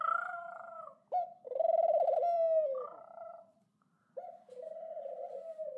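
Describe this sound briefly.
Pet dove cooing over and over.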